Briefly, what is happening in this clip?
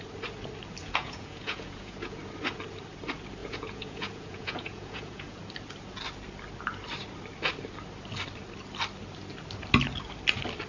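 Close-miked eating of crispy breaded fried chicken and French fries.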